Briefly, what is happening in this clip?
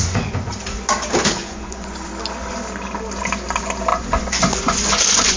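Tin pop-pop steam toy boat in a sink, making irregular light clicks and metallic taps over a faint steady hum.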